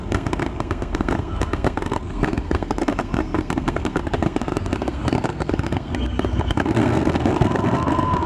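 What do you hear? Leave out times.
Fireworks grand finale.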